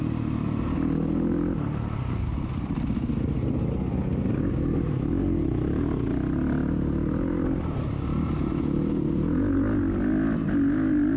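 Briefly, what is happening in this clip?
Enduro motorcycle engine racing off-road, the throttle opening and closing again and again so the revs keep rising and falling.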